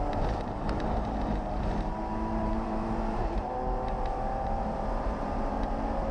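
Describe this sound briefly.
Race car engine heard from inside the cabin, running hard at full throttle. Its pitch climbs steadily through each gear and drops at several quick gear changes, with long steady pulls between them.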